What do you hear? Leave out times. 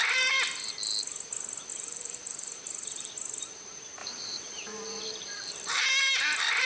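Natural ambience: insects trill steadily in a high, pulsing chorus.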